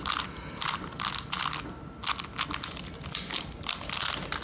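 A new magnetic 2x2 speed cube being turned quickly by hand: a fast, irregular run of plastic clicks as its layers turn and snap into place.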